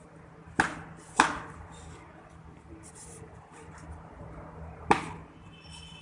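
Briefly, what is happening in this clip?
A few sharp clicks or knocks over a faint steady hum.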